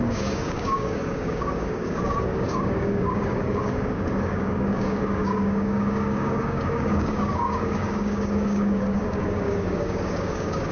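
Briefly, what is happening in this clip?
MCW Metrobus double-decker's Cummins diesel engine pulling the bus away and gaining speed, heard from the upper deck.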